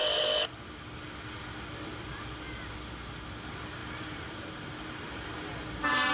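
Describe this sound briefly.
High-rail truck's horn sounding as it nears a road crossing.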